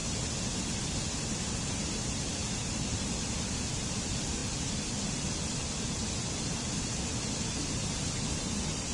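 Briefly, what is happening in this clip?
Waterfall: a steady rush of falling water.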